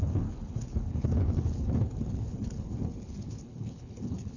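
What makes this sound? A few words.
thunder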